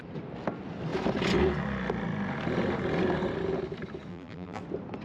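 Small outboard motor on an inflatable dinghy being pull-started: the cord is yanked, and the engine turns over and runs unevenly for a couple of seconds, then dies down about three and a half seconds in. This is one of several pulls it takes to get started.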